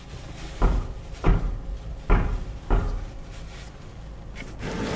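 A plastic-bag-wrapped oil filter being unscrewed by hand: four dull knocks and bumps about a second apart, with rustling and a short sharp click near the end.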